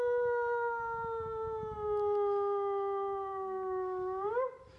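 One long howl, held for about five seconds and sliding slowly down in pitch, then swooping up briefly and stopping near the end.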